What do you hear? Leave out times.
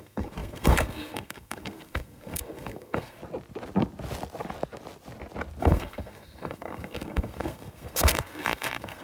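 Hands picking and tearing at a cardboard box sealed with duct tape: close, irregular scratching and crinkling, broken by several sharp knocks and thuds.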